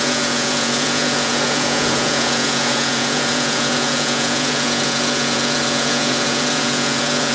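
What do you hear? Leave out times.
Ruris PRO Power Jet 1900 pressure washer.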